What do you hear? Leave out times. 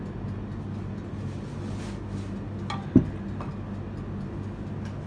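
Metal loaf tin handled against a glass tray as a cake is loosened and turned out: faint scrapes.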